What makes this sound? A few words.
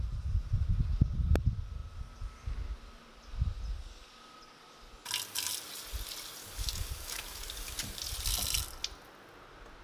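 kitchen sink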